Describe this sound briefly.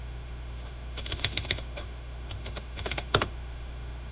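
Computer keyboard being typed in three short runs of keystrokes.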